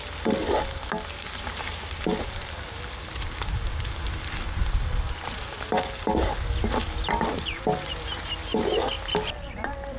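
Onions, garlic and ginger frying in oil in a metal pot, a steady sizzle, with a wooden spatula stirring and knocking against the pot so that each stroke rings briefly. The sizzle stops suddenly near the end.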